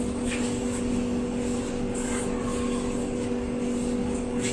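Hands kneading flour and water into a stiff dough in a steel bowl: faint rubbing and squishing with a few light taps against the bowl. A steady low hum runs underneath.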